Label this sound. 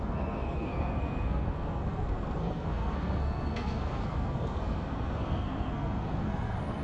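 traffic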